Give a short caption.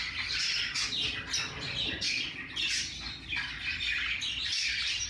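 Pacific parrotlets chirping and chattering: a steady stream of short, high calls with brief pauses.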